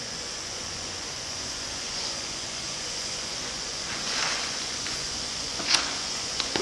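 Steady hissing background noise in the empty gutted floor, with a few faint sharp clicks near the end.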